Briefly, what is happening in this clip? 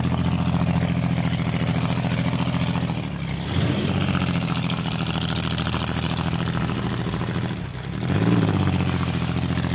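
Demolition derby car engines running loudly, revving up and dropping back several times as the cars push and ram each other.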